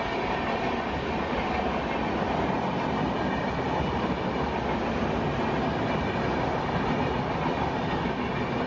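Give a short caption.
Long express passenger train running past at speed: a steady rumble and rattle of coach wheels on the rails.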